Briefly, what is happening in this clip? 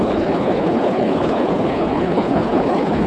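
Fast, shallow river running over rocks: a steady, even rush of water.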